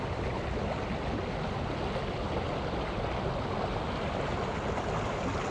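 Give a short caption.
Fast, shallow river current rushing over rocks: a steady, even rush of water.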